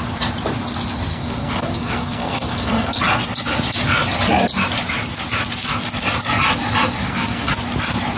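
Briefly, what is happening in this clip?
Dogs play-fighting.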